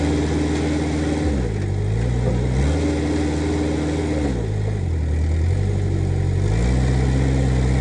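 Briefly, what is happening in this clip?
Engine of a Manitou truck-mounted forklift running close by, its speed dropping and picking back up several times as it works.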